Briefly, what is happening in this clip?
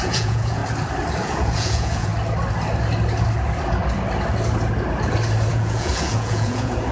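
Kintetsu 6020-series electric train running on the rails as heard from the driver's cab, a steady low rumble and hum.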